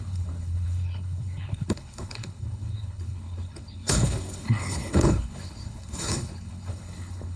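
Tongue-and-groove pliers wrenching at the bonnet of an old stop-and-waste valve: a few sharp metal clicks and knocks, the loudest about four and five seconds in. A low steady hum sits under it.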